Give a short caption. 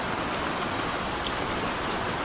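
Steady rainfall: an even hiss with many small, sharp drop ticks scattered through it.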